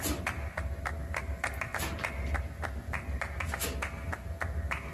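Rhythmic hand clapping, about four sharp claps a second, over a low steady hum.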